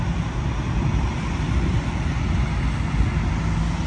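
Diesel semi-truck pulling a trailer past at low speed, its engine running steadily with a low drone.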